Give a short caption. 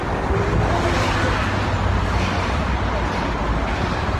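Street traffic noise: cars passing on a busy city road, steady throughout.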